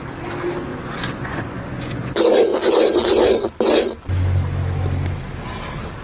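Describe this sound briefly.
Liquid hissing and sizzling in a hot metal wok. Later come two short rough bursts as a metal spoon stirs and scrapes a bubbling sugar mixture against the pan.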